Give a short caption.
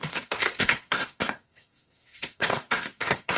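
A deck of oracle cards being shuffled and handled by hand: two runs of quick, crisp card clicks with a short pause between them.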